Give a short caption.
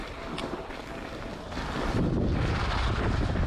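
Wind buffeting an action-camera microphone on a skier heading downhill.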